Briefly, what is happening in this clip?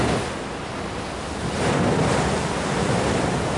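Ocean surf breaking against the base of a rocky sea cliff, in swells.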